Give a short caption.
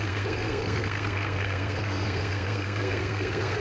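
Metal-turning lathe running with a steady motor hum while a tool cuts a small metal part held in its chuck.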